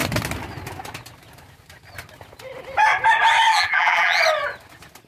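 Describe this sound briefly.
Doves in an aviary.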